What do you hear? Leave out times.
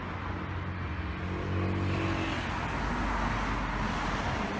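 Street traffic noise on a phone recording.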